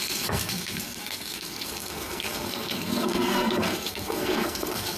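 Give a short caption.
Butter and cooking juices sizzling in a hot stainless-steel frying pan, a steady hiss.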